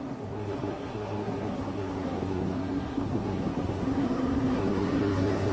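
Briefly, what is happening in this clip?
Garbage truck's engine running as it comes up the street, with a steady low hum and a faint whine that grow louder as it nears.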